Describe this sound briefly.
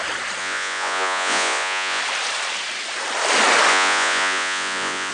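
Ocean waves washing up on a sandy beach.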